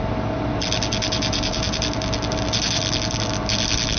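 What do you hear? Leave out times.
Laser engraver running a stippling pattern: a dense, rasping buzz of rapid ticks over a steady hum with a held whine.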